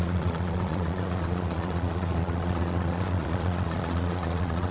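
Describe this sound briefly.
Dasmesh four-wheel-drive combine harvester running steadily as it cuts paddy.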